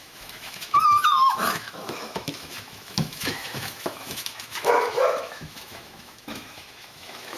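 Briard puppies at play: one gives a high, wavering yelp that drops in pitch about half a second in, and another lets out a shorter, rougher cry about four and a half seconds in. Light scuffling and clicks of paws on newspaper and tile run between the cries.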